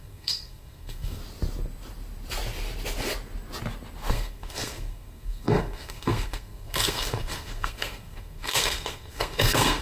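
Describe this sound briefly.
Cardboard parcel being slit open with a folding knife and torn apart, with packing paper crumpled as it is pulled out. A few sparse clicks and rustles come first.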